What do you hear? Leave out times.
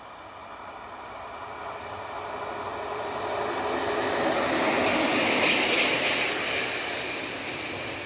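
EU07 electric locomotive hauling a container freight train, approaching and passing.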